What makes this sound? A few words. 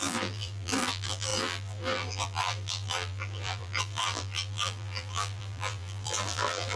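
chewing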